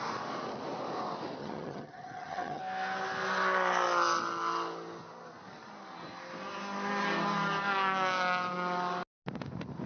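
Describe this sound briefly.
Several race cars passing one after another on a circuit.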